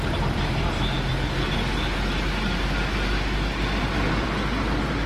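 Steady low rumble of road and engine noise from a car being driven, heard inside its cabin.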